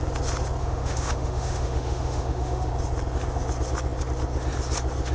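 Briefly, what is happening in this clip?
Snowmobile engine running steadily at idle close to the microphone, with no revving and a few short clicks.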